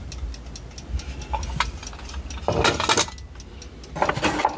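Hand rummaging inside an antique wooden wall-clock case, scraping and knocking against the wood, loudest about three seconds in. A clock ticks steadily underneath.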